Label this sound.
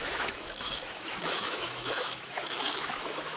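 fish splashing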